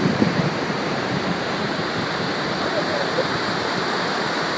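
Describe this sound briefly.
Small waves breaking and washing up onto a sandy beach: a steady surf wash.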